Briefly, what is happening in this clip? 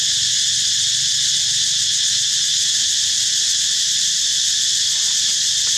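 A dense chorus of insects droning steadily at a high pitch, unbroken and even in level.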